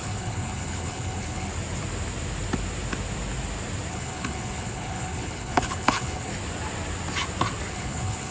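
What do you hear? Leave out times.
Knife chopping on a plastic cutting board: a few scattered taps.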